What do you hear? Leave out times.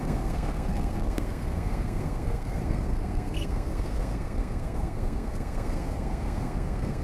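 Royal Enfield Himalayan BS6's single-cylinder engine running steadily while the motorcycle cruises, mixed with wind and road noise.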